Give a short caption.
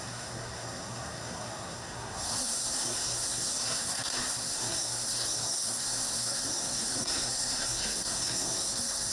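Chicken deep-frying in a commercial fryer: a steady sizzling hiss over a constant motor hum, with a few clinks.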